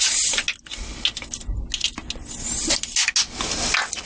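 Small irregular scrapes, clicks and rubs as a toothbrush is readied and put to the teeth, with the first brushing strokes near the end.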